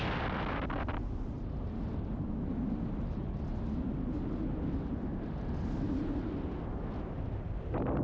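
Wind rushing over the microphone in flight: a steady low rumbling buffet, with louder gusts in the first second and near the end.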